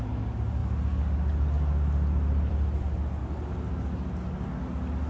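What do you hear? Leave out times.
Boat engines running with a low, steady drone.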